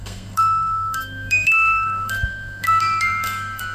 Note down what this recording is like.
17.11.2008 15:00 zigarettendose, anzünder, spieluhr (dr. schiwago), plastik, versteckt in einem buchimitat von goethes "leiden des jungen w."